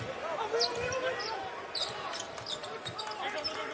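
On-court basketball game sound: a ball bouncing on a hardwood floor, sneakers squeaking in short chirps, and players' voices calling out.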